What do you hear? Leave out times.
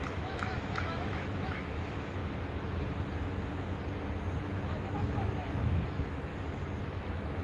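Outdoor ambience at a cricket ground.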